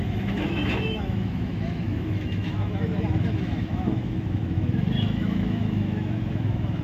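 A motor vehicle engine running steadily, with people talking in the background.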